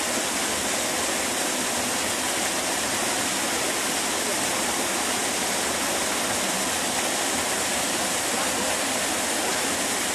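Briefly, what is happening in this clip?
Steady rushing of running water.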